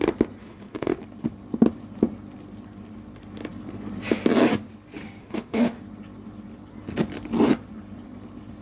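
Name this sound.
plastic bag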